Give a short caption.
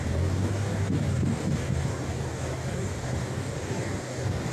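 Shallow stream babbling over stones, with the low running of a Bucher Duro 6x6 expedition truck's diesel engine underneath as the truck drives through the stream bed.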